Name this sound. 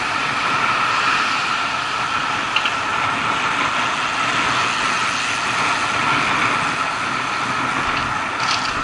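wind noise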